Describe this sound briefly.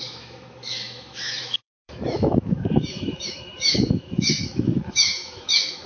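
Cliff swallows calling at their mud nests: a steady stream of short, squeaky chirps and chattering calls.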